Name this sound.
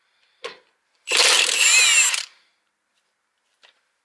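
impact wrench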